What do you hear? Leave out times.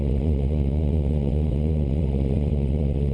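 The engine and propeller of a Cessna 152, a four-cylinder Lycoming O-235, droning steadily in flight, heard from inside the cabin.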